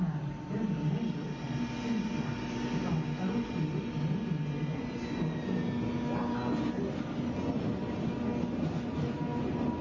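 ICE 3 (class 406) high-speed electric train pulling slowly out of a station, its traction equipment giving steady whining tones. Near the end a whine rises in pitch as the train gathers speed.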